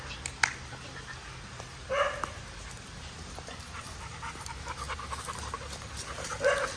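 Dogs panting while they play off-leash, with a couple of short barks, one about two seconds in and another near the end.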